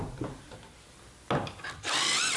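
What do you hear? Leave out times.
Cordless drill running in short bursts, its motor spinning up and down as it pre-drills and drives screws to fasten invisible hinges into a door and its jamb.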